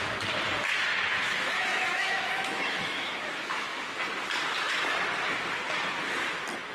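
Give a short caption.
Ice hockey play in an indoor rink: skates scraping on the ice and a run of stick and puck knocks and thuds against the boards, over a steady wash of voices from players and spectators.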